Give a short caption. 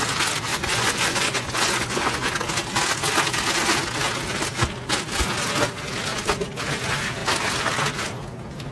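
Bubble wrap and plastic packaging crinkling and crackling as it is handled and pulled off by hand, in irregular bursts with short pauses.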